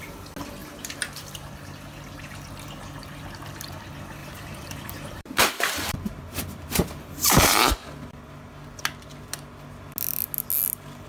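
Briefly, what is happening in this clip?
Water sounds from garden-hose water balloons being filled and handled: swishing and sloshing water, with a few sharp clicks between.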